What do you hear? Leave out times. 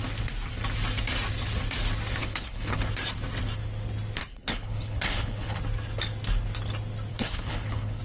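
Sauce sizzling as it is poured into hot oil and garlic in a steel wok.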